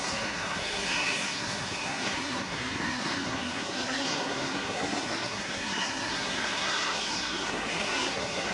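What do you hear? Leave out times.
Double-stack intermodal freight cars rolling past: a steady rumble and clatter of steel wheels on the rails, with short, thin high squeals from the wheels now and then.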